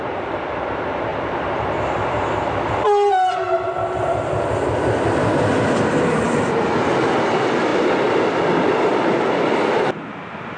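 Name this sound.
train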